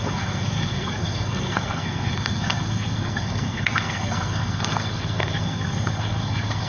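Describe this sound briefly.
Shallow muddy paddy water sloshing and splashing as hands grope through it and the mud, with a few sharp splashes or clicks.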